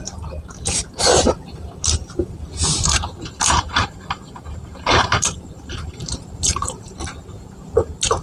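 A person chewing a mouthful of food close to the microphone, in irregular short bursts with pauses between.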